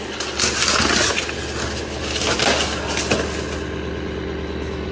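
A few scattered clicks and rustles of plastic parts and cloth being handled in the first three and a half seconds, over a steady low hum.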